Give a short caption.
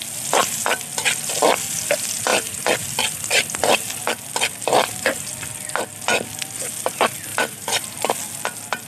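Ingredients being sautéed in hot oil in a pan: a steady sizzle.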